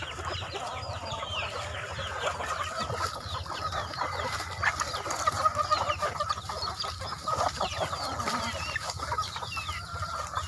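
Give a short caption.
A flock of chickens clucking and calling over one another.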